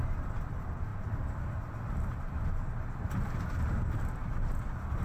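Interior of a MAN NL263 low-floor city bus under way: steady diesel engine drone mixed with road and tyre noise. A brief click comes about three seconds in.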